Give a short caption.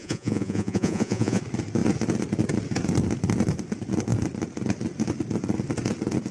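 A fireworks barrage: a dense run of rapid bangs and crackling that starts suddenly.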